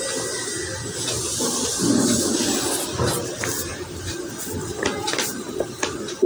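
Graphite pencil scratching and rubbing on drawing paper in short strokes over a faint steady hiss, with a brief louder low sound near the end.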